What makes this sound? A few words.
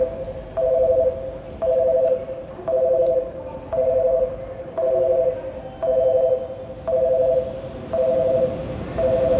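train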